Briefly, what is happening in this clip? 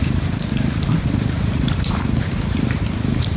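Tabby kitten purring faintly and steadily, with scattered soft wet clicks of a dog licking its fur.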